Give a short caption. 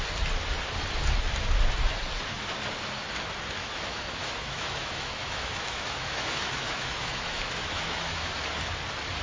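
Steady rain falling, a dense even hiss with a fine patter of drops.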